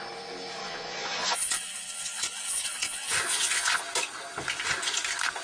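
A wallet and paper money being handled: three sharp clicks about two-thirds of a second apart, then a run of small crackles and rustles.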